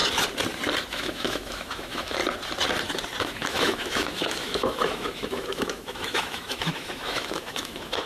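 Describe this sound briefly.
Cardboard box packaging being handled and pried apart by hand.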